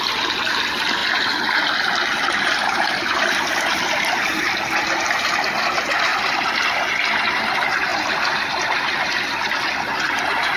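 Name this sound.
pool water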